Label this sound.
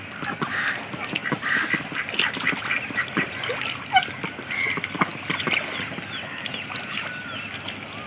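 duck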